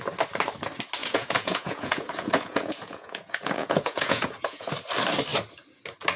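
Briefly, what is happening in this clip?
Clear plastic blister packaging and cardboard being torn and pried open by hand.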